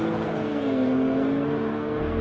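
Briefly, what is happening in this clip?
BMW E92 335i's twin-turbo N54 3.0-litre straight-six revving hard under full acceleration on a drag strip. Its pitch climbs and drops again and again through the gear changes.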